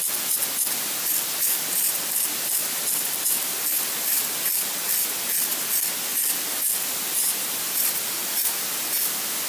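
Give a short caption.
Felt-tip marker colouring.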